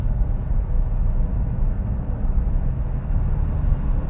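Steady low rumble of a car's engine and tyres on the road, heard inside the moving car's cabin.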